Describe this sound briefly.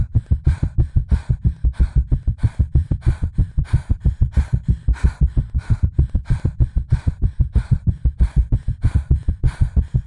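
Artificially created heartbeat sound racing fast.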